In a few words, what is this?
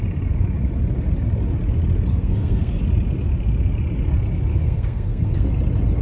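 ambient rumble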